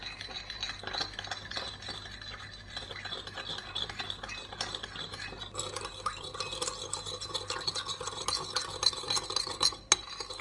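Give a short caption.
Metal spoon rapidly beating egg and milk, clinking and scraping against the side of the bowl, in three long spells with short pauses between.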